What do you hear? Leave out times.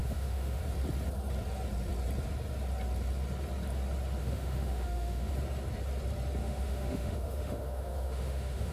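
Bulldozer's diesel engine running steadily, a deep even drone.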